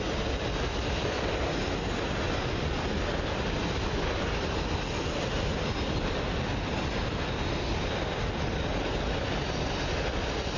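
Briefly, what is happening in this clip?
CSX freight train of autorack cars rolling past: a steady rumble of steel wheels on rail, with a faint high-pitched wheel squeal over it.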